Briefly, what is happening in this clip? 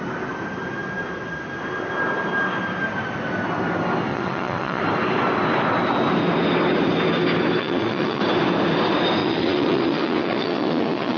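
Airbus KC-30A (A330-203 MRTT) tanker's twin turbofan engines on final approach to land. The jet noise grows louder as the aircraft comes in low.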